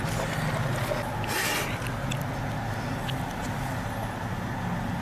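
A car's engine idling, heard from inside the cabin as a steady low hum. There is a short burst of noise about one and a half seconds in.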